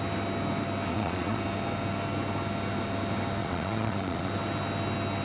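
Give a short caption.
Cabin noise inside a UH-1Y Venom helicopter: the steady drone of its twin turboshaft engines and rotor, with a high transmission whine over a low hum.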